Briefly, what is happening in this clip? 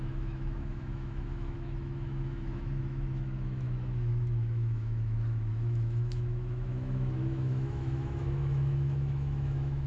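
Kubota M7-173 tractor's 6.1-litre four-cylinder diesel engine idling steadily.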